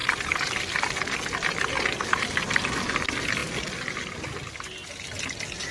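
Hot oil deep-frying, sizzling with dense crackling that thins out about four and a half seconds in.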